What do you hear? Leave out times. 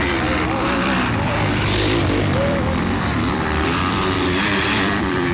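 Several motocross dirt bikes' engines revving up and down as the bikes race over a dirt track, their pitch rising and falling again and again with the throttle.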